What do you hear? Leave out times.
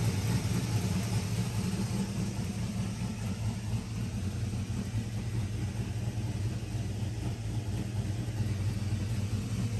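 Cammed 5.3-litre V8 (Brian Tooley Racing cam) of a 2005 GMC Sierra idling steadily.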